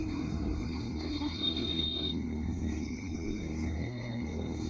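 Bajaj Pulsar NS125 single-cylinder engine running at steady low revs through an aftermarket SC exhaust. About a second in, a brief high-pitched tone sounds for about a second.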